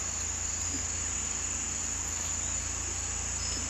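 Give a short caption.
Steady high-pitched chorus of chirping insects, with a few faint knocks and rustles over it.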